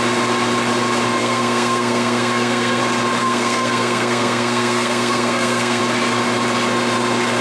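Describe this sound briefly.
Motorized treadmill running steadily: an even motor hum with a thin high whine over the hiss of the moving belt.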